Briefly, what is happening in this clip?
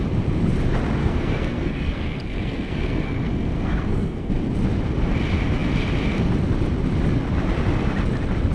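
Wind from the airflow of a paraglider in flight buffeting the selfie-stick camera's microphone: a loud, steady, low rumble.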